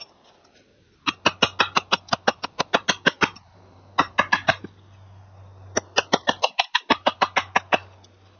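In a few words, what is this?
hand saw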